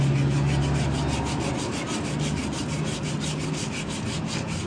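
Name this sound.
brake shoe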